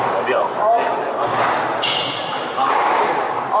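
A squash ball being struck and rebounding off the court walls and floor during a rally, with one louder hit about a second in, over faint low voices.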